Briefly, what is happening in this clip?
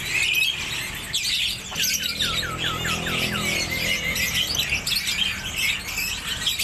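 Many caged songbirds chirping, twittering and calling at once in a crowded chorus, with a faint low hum underneath for stretches.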